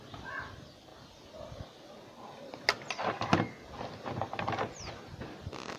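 A cluster of quick clicks and knocks from a plug and wires being handled, about two and a half to four and a half seconds in, otherwise faint.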